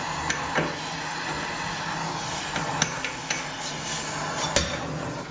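Gas torch hissing steadily as it heats a thin aluminum fixture so that it swells and releases the cylinder sleeve, with several sharp metal clinks and knocks as the sleeve is worked loose on a puller rod. The loudest knock comes near the end, and the hiss thins after it.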